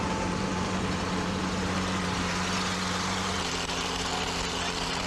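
Steady engine and road drone of cars driving at motorway speed, heard from inside a car cabin. About three seconds in, the drone shifts to a different steady pitch.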